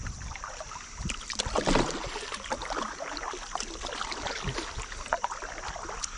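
Kayak paddle strokes in river water: the blade dips and pulls with irregular splashes and drips, the loudest stroke about one and a half seconds in.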